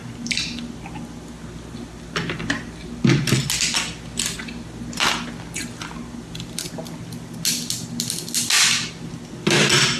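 Dungeness crab shell being cracked and picked apart with a metal utensil: scattered clicks, cracks and scrapes, the loudest two cracks about eight and a half and nine and a half seconds in.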